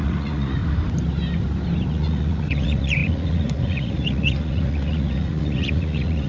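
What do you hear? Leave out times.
Ducklings peeping in short high chirps over a steady low rumble.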